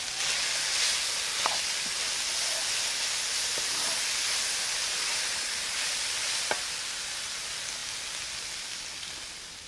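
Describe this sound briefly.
Minced meat with barberries frying in a large metal kazan, sizzling steadily while it is stirred with a wooden spoon, with a few short clicks from the spoon.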